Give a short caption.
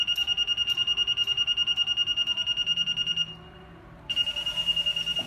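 SkyJack SJ4632 electric scissor lift's descent alarm sounding as the platform lowers.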